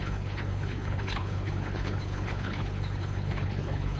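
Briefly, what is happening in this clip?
Tractor diesel engine running at a steady speed, with scattered light clicks and squeaks over it.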